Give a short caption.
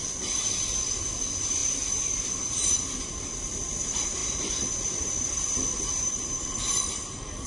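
Steel wheels of a Great Western Railway Intercity Express Train squealing on the curved platform track: a steady high-pitched squeal over the rumble of the moving train.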